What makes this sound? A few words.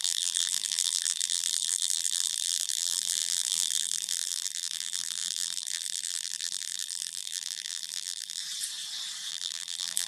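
insects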